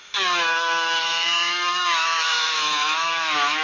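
Dremel rotary tool's high-speed motor whining as it grinds the aluminum AR-15 receiver, its pitch wavering slightly as the bit presses into the metal. It cuts out for a moment at the very start, then runs steadily.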